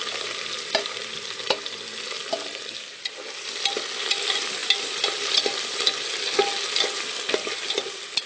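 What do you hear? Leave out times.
Hot oil in an aluminium cooking pot.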